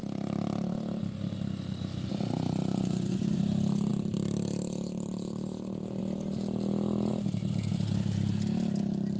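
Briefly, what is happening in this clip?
Motorcycle engines revving up and dropping back over and over as the bikes lean through tight figure-eights around cones.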